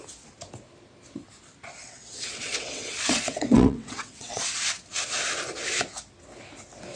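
Stiff card pages and fold-out flaps of a handmade scrapbook being handled, with soft paper rustling and a dull thump about three and a half seconds in as a flap is folded down against the book.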